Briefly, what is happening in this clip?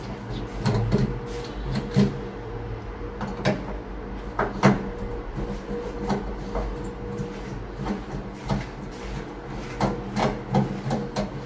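Hand screwdriver backing two wood screws out of a door lock's latch faceplate: scattered small clicks and scrapes of the bit turning in the screw heads.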